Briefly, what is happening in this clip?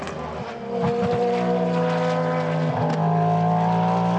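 Cadillac V-Series.R hypercar's naturally aspirated V8 racing past at speed.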